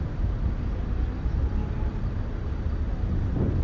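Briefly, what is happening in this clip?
Steady low rumble of motorway traffic mixed with wind on the microphone.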